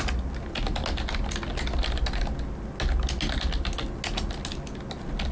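Typing on a computer keyboard: a run of irregular, quick key clicks, with a brief lull about two and a half seconds in.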